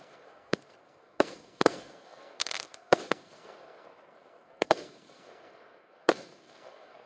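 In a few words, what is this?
fireworks cake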